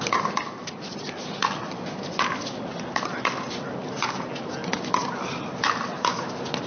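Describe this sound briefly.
Pickleball paddles striking a hard plastic ball in rallies.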